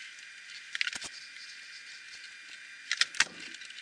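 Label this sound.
power tool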